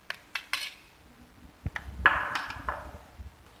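A spatula pressing and working the crimped end of a metal collapsible toothpaste tube against a stone benchtop to close it: several light clicks and taps, then a short scraping rub a little after two seconds, the loudest sound. Faint overall.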